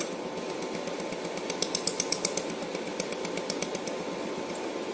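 Jewelry laser welder firing pulses onto metal, each pulse a sharp tick. There is a single tick just after the start, then two quick runs of about eight ticks a second around the middle, over a steady hum.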